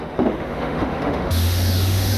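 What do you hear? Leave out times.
Dump truck tipping its load: rocks and earth tumbling and sliding out of the raised bed, with many short cracks and knocks over a rumble.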